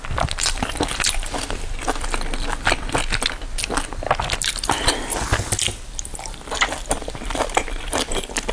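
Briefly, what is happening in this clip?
Close-miked eating of large dumplings: biting and chewing, with many small wet mouth clicks throughout.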